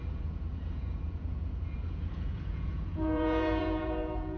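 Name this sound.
train horn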